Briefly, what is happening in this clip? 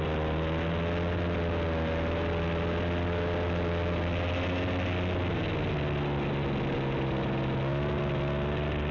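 Snowmobile engine running loud under way, its pitch wavering up and down with the throttle.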